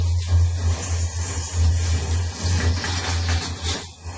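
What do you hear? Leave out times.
Interlinked fired ceramic rings of a chain-mail-like sculpture clinking and rattling against one another as it is lifted and unfolded, many small overlapping clinks with a few short pauses, over a low steady hum.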